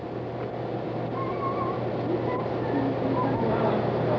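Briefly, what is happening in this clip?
A steady low electrical hum over constant hiss from an old home-video recording.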